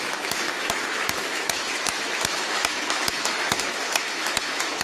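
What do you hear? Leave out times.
A large audience applauding.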